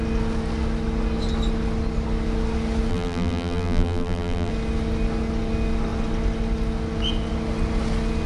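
The Blue Star Patmos ro-ro ferry's engines and propellers running steadily while it manoeuvres: a constant machinery drone with a low rumble of churning propeller wash beneath it.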